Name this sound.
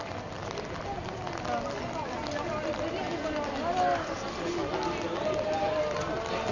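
pedestrians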